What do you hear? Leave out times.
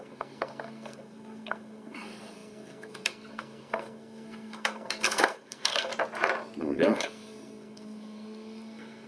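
Plastic push-pin clips of an Intel stock CPU cooler being twisted and pulled free of a motherboard: scattered sharp clicks and snaps with handling knocks, over a steady low hum.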